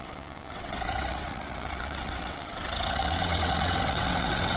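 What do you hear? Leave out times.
Diesel engine of a wheel loader with log forks, revving up and falling back again and again as it drives and lifts a log.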